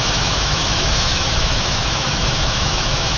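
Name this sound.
frying food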